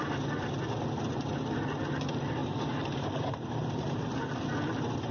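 Diesel truck engine running steadily with road noise, heard from inside the cab as the truck drives along a rough dirt road.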